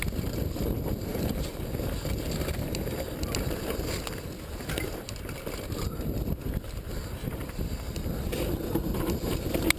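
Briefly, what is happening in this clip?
Wind buffeting the ride camera's microphone as a downhill mountain bike descends a rocky trail, a steady low rumble with many scattered clicks and knocks from the bike rattling over stones and roots.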